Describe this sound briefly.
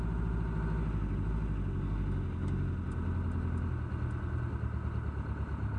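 A car's engine and exhaust running while driving.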